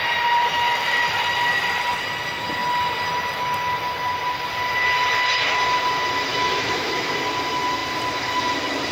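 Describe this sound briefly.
Turbofan engines of a twin-engine jet airliner spooled up for the takeoff roll: a high steady whine over a broad roar.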